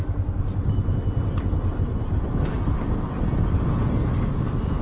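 Steady low rumble of a motorcycle ride: engine and wind buffeting the microphone, with a few faint clicks.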